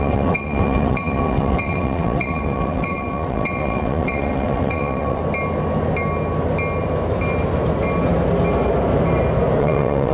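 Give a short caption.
Diesel freight locomotives pulling slowly away at close range, their engines running under a steady rumble of wheels on rail.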